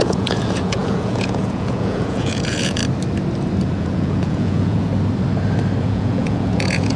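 A steady low mechanical hum, with a few light clicks near the start and a brief soft hiss about two and a half seconds in.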